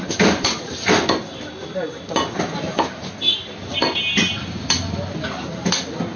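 Large butcher's knife chopping pieces of cow heart on a wooden log chopping block: sharp, irregular chops about two a second.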